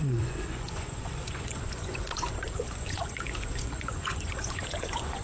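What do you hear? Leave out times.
Shallow pond water splashing and sloshing as a person wades and moves a woven bamboo basket through it.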